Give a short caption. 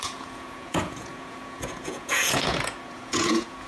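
Thin plastic drink bottle crinkling and crackling as it is handled and cut apart with scissors.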